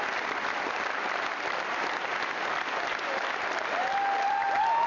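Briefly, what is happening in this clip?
Theatre audience applauding steadily at a curtain call.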